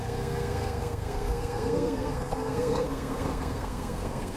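Bomb Moto B2 electric dirt bike under way: a steady motor whine with its chain drive, the pitch wavering a little with the throttle, over a low rumble of wind on the microphone.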